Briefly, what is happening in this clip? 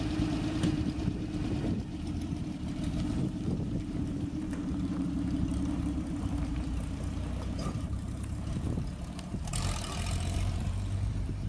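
1954 Ford F100's original 223 cubic-inch straight-six running as the pickup is driven off.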